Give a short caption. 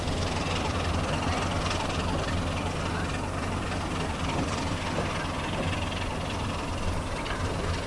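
Diesel-electric locomotive NSU 52's engine running with a steady low drone as it moves away down the line.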